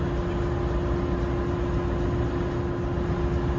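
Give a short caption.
Steady drone of ship's engine-room machinery, with a few constant hum tones.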